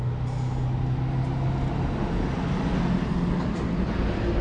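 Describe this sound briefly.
A heavy vehicle passing over the bridge.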